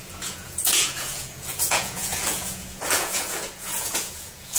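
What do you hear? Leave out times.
Unboxing sounds: a black plastic wrapper rustling and small cardboard coffee-capsule boxes being set down on a wooden desk, heard as a string of separate sharp taps and rustles.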